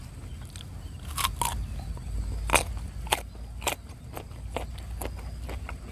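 Close chewing of a mouthful of crunchy raw fruit for rujak. Several loud crisp crunches come between about one and a half and three and a half seconds in, followed by softer, irregular chewing clicks.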